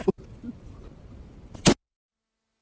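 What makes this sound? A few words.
gunshot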